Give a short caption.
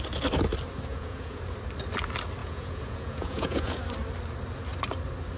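Honeybees buzzing steadily around an open hive, with scattered knocks and scrapes as sugar bricks are laid on the frames.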